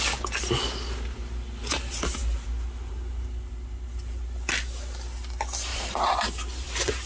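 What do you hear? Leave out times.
Paper and card being handled: irregular rustling, scraping and light taps as glossy printed inserts, a folder and photocards are picked up, slid and shuffled.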